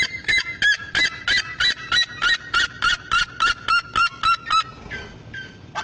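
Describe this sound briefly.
Red-legged seriema calling.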